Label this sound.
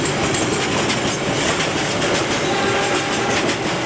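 freight train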